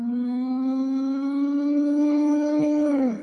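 Whale call: one long call with many overtones, rising slightly in pitch for about three seconds, then sliding down in pitch and fading near the end.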